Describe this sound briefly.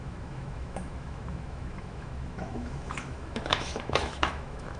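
Room tone.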